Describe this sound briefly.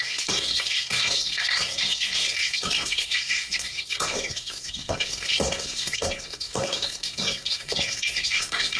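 Raw peanuts frying in oil in a wok, a steady sizzle with constant crackling.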